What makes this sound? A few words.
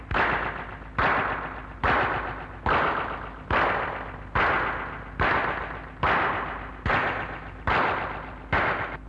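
impacts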